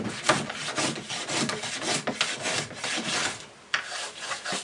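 A hand plane working a thin beech board in quick, short strokes, about three rasping swishes a second. The strokes stop about three and a half seconds in, and a few light taps follow.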